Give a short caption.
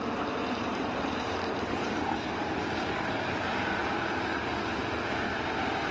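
Hobby stock race cars running at racing speed around a dirt oval: a steady, loud drone of several engines, rising and falling in pitch as cars go by.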